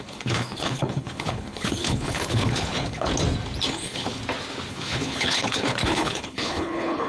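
Clattering knocks and a few high squeaks as people step into an old lattice-gated cage lift and the doors are shut, then a steady hum from about six and a half seconds in as the lift starts.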